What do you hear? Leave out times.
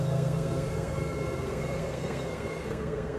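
Steady electrical hum and fan noise of a homemade 24 V to 220 V sine-wave inverter running under the load of a rice cooker, with short handling clicks scattered through.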